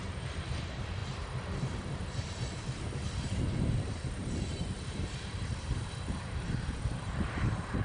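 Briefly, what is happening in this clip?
Loaded coal hopper cars of a long freight train rolling past.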